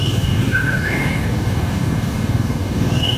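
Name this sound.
bird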